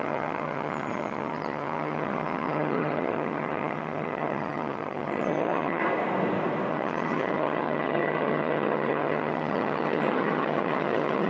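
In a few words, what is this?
aircraft engine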